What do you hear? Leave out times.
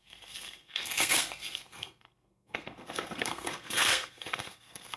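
Printed paper documents and newspaper being torn by hand and shuffled: irregular rustling and crinkling of sheets, broken by sharp ripping tears, several of them louder than the rest.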